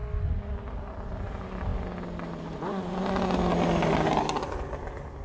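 1980 Honda CB750C's air-cooled DOHC inline-four through a Carpy's 4-into-1 exhaust as the motorcycle passes by. The engine note builds, is loudest about three and a half to four and a half seconds in, and drops in pitch as the bike goes past and away.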